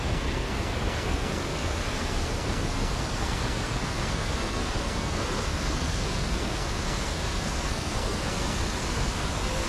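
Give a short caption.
Tad Yeuang waterfall rushing: loud, steady falling water with a deep low rumble under it.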